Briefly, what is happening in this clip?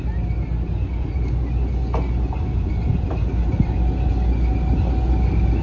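Lxd2 narrow-gauge diesel-hydraulic shunting locomotive running past at close range. The engine's steady rumble, with a thin whining tone above it, grows louder as it approaches and stays loud as it goes by.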